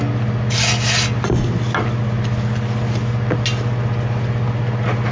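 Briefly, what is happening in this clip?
Stick (arc) welder burning 7014 electrodes on steel.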